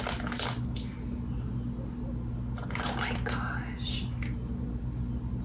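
A few short, faint crinkles of a clear plastic clamshell wax-melt pack being handled, around half a second in and again about three seconds in, over a steady low hum.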